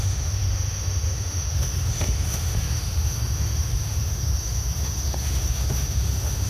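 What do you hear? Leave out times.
Steady high-pitched chorus of insects, cricket-like chirring, over a constant low rumble, with a few faint clicks now and then.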